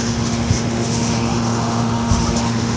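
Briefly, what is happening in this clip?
A steady low mechanical hum over a constant background hiss, with a few faint scattered ticks.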